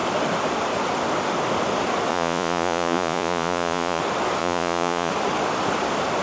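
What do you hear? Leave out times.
Shallow rocky river rushing steadily over boulders and small cascades.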